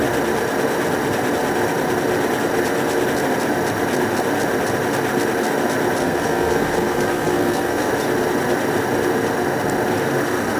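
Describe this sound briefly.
Steady, loud, even hiss with no rhythm or change in pitch, like recording noise or static.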